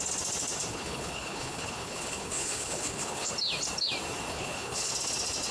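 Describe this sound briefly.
Birds calling in a rainforest.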